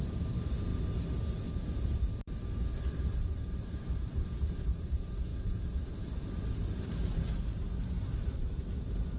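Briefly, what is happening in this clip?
Cabin noise inside an Embraer 190 rolling on the ground after landing: a steady low rumble of the wheels and airframe, with a steady high tone and the GE CF34 engines' whine slowly falling in pitch as they spool down.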